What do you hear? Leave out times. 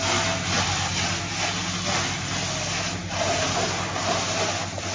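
High-pressure water spray hissing steadily as it washes a truck cab, with a low steady hum underneath.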